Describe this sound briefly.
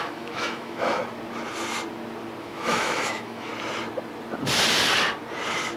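A man breathing hard through a set of bicep curls.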